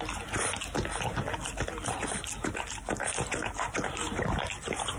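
French bulldog puppy licking and chewing an ice cream bar off its stick: faint, irregular wet smacking and lapping clicks.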